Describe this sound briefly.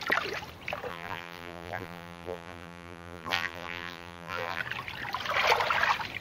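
Hands digging and scooping in wet mud and shallow muddy water: soft, irregular squelches and sloshes that come and go.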